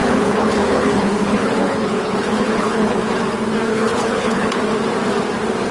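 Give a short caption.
Many bees in a beehive buzzing together in a steady, dense hum, with a faint click now and then.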